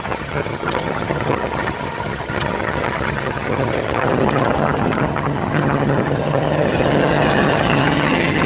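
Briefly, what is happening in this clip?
Moped ride.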